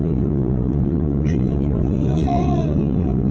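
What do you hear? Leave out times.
Steady airliner cabin noise: the constant low rumble of jet engines and airflow through the fuselage.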